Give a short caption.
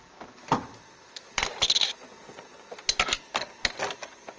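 Handling noise as the camcorder is moved about and a cable is handled: irregular clicks and knocks, a single knock.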